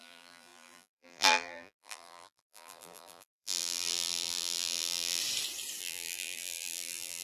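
A loud knock, then a quick run of clicks from a gas stove's igniter, then a steady, loud sizzle of fish fillets frying in a pan that cuts off suddenly near the end.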